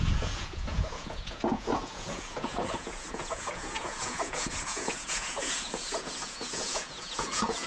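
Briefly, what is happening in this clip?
Chickens clucking, among scattered knocks and rubbing.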